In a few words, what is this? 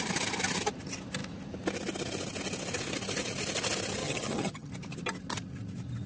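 hacksaw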